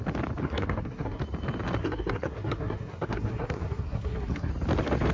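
Freight cars rolling past close by: a steady rumble of wheels on rail with rapid clicks, under heavy wind buffeting on the microphone. It grows louder about four and a half seconds in as a Union Pacific diesel locomotive comes alongside.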